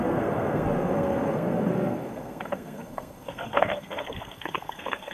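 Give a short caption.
Fresh Breeze Monster paramotor engine running at low power, its pitch wavering slightly, over wind and rolling noise as the trike rolls out on grass.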